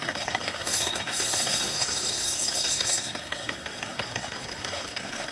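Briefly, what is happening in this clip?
Small candle-heated Stirling engine running.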